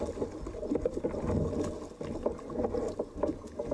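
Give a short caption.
Seawater sloshing and splashing against a fishing kayak's hull in a swell, irregular and continuous.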